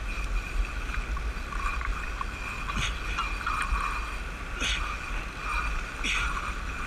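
Sea washing against the rocks of a jetty, with a few louder splashes about two and a half, four and a half and six seconds in.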